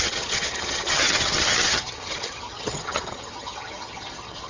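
Clear plastic bag crinkling as a brass mortise lock cylinder is pulled out of it, loudest over the first two seconds, followed by a couple of light clicks near the middle.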